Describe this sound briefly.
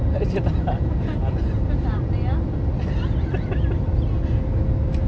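Steady low rumble of an airliner cabin, engine and airflow noise, with a thin steady hum over it.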